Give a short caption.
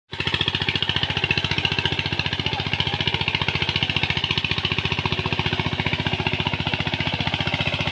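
Walk-behind power tiller's single-cylinder diesel engine running steadily, working a flooded paddy field.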